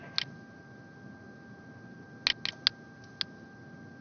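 Computer mouse clicking: two sharp clicks near the start, then four more between about two and a half and three and a half seconds in. A faint steady high tone runs underneath.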